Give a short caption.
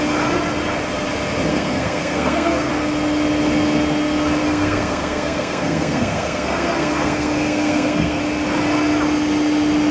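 Acctek CNC wood router with a multi-spindle drilling head running under dense, steady machine noise.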